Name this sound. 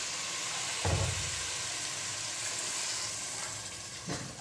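pouring water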